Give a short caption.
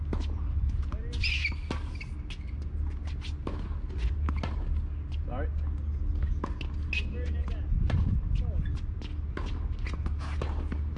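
Tennis rally on a hard court.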